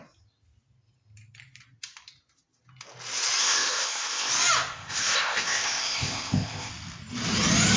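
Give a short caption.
A handheld power drill working into a plywood cabinet panel in about six separate runs.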